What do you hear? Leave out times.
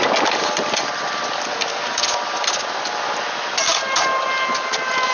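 Irregular sharp clicks, taps and knocks of hand tools on wooden screen-room framing, as 1x2 battens and torn screening are pried off. Faint thin tones slide slowly lower in the background.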